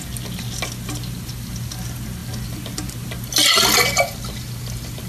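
Water dripping faintly inside a toilet tank while the flush chain and lever are handled, with small clicks and one brief louder rattle or splash about two-thirds of the way through.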